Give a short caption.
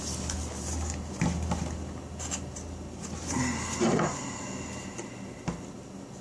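Small cardboard knife box being handled and worked open: scattered light clicks, taps and rustles of card.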